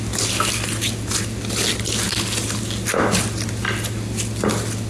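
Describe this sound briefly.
Glossy yellow slime being stretched, folded and squeezed by hand: irregular sticky pops, crackles and tearing sounds.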